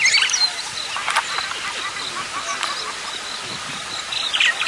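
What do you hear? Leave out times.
African wild dogs giving their high-pitched twittering contact calls.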